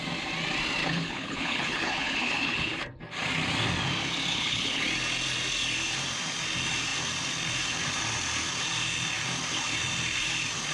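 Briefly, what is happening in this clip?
Cordless drill with a metal drill bit running under load, drilling into metal, with a wavering high whine from the bit.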